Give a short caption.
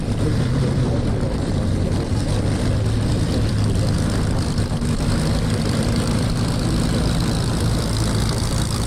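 Piston engine of a WW2 propeller warbird running loudly and steadily, its low drone shifting a little in pitch.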